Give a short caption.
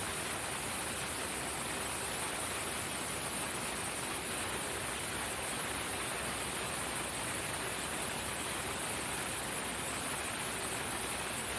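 Cessna 172 light airplane in flight: a steady, unchanging rush of wind and engine noise.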